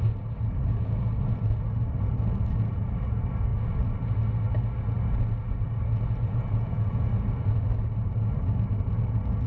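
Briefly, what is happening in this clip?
Steady low rumble of wind buffeting a bike-mounted action camera's microphone, mixed with tyre and road noise, while riding at speed in a road-race bunch.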